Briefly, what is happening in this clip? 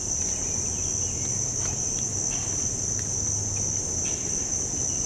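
A steady, high-pitched insect chorus buzzing without pause, with a few faint bird chirps over it.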